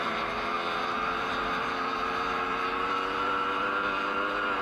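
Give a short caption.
Small two-stroke race moped engine at high revs, heard from the rider's own bike.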